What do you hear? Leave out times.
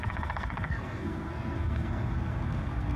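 A small woodpecker drumming.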